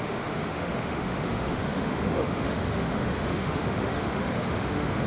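Ocean surf washing onto a sandy beach: a steady, even rush of breaking waves.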